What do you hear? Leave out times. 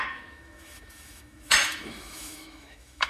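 A 3/4-inch 6061 aluminium adapter plate knocking against the engine block as it is pushed onto the locating dowels: six sharp metallic knocks at uneven intervals, the first few with a short ring.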